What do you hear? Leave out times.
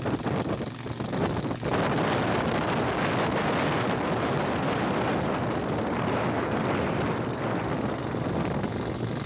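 A boat's motor runs steadily under way with wind buffeting the microphone.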